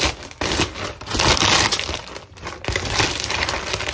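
Plastic Ziploc bag crinkling as it is handled and pulled open, a string of irregular rustles, loudest at the start and about one and a half seconds in.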